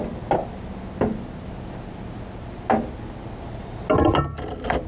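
Hard metallic knocks and clinks of metal tools and parts being handled on a workbench: a few single knocks spaced a second or two apart, then, about four seconds in, a quick rattling cluster of clinks with a brief ringing.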